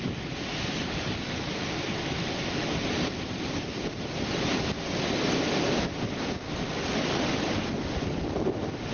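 Gusty wind rushing through leafy shrubs and buffeting the microphone, growing stronger about three seconds in and surging in gusts after that.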